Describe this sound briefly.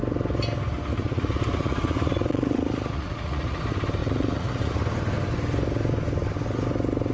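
Motorcycle engine running at low revs, heard from the rider's seat as the bike pulls away and rolls across a railway crossing.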